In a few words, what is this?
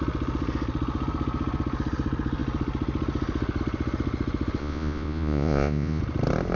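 dirt bike engine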